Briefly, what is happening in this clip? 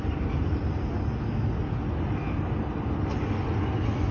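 Car on the move, heard from inside the cabin: steady engine and road noise.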